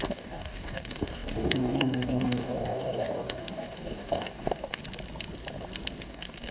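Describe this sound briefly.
Underwater coral reef ambience: a steady crackle of many small clicks, typical of snapping shrimp on a reef, over a soft watery hiss.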